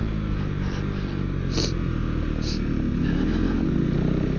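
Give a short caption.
KTM Duke 390 single-cylinder motorcycle engine running steadily under way.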